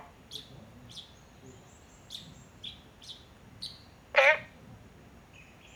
紅瓦厝山居民宿, Puli Township - Frogs chirping
Frogs chirping, Bird sounds, Ecological pool
Zoom H2n MS+ XY
Puli Township, Nantou County, Taiwan, 27 April 2016, 17:18